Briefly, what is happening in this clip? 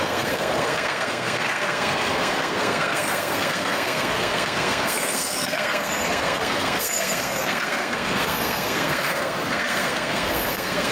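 Autorack freight cars rolling past close by, their wheels clattering over a railroad diamond crossing in a steady run of clicks and bangs, with brief high-pitched wheel squeals now and then.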